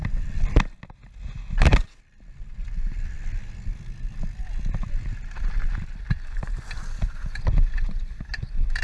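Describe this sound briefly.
Mountain bike ridden fast over dirt jumps and a pump track: tyres rolling on dirt and gravel, the chain and frame rattling and knocking over bumps, with heavy wind rumble on the microphone.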